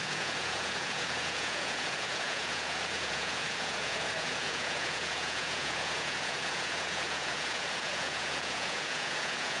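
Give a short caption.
Pond fountain jets spraying and splashing steadily into the water: an even rush of falling water.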